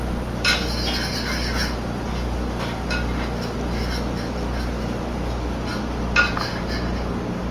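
A cat pawing and chewing at a bouquet in a glass vase: brief rustles and clinks of stems and glass, about half a second in and again about six seconds in, over a steady low hum.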